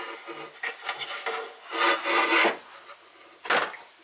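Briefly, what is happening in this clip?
Glass shelf scraping against the sides of an aluminum medicine cabinet as it is worked into place.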